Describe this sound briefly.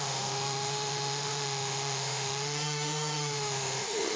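Chainsaw cutting into the trunk of a giant old-growth Sitka spruce, its engine running under load with the pitch wavering up and down.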